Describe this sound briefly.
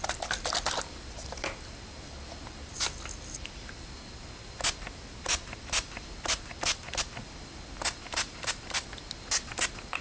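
Fingers handling and tapping a plastic water bottle.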